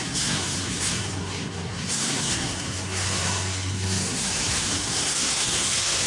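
Dry fallen leaves rustling and crackling as a cat burrows through a leaf pile, in several brushy bursts that grow loudest a little past halfway, when the cat dives in head-first. A faint steady low hum runs underneath.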